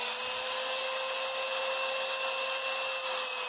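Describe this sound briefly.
Electric belt sander, clamped upside down, running steadily as a steel knife blade is ground against its belt: a continuous motor whine with a gritty grinding hiss. The whine dips slightly in pitch at times as the blade is pressed on and rises again when it is lifted.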